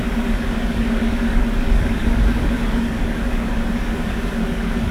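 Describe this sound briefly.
Car driving on wet, sleety streets.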